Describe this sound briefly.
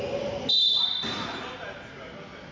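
A basketball being dribbled on a hardwood gym floor, with sneakers squeaking in short high chirps.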